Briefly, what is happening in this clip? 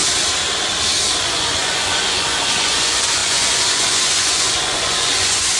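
Backpack vacuum cleaner running steadily.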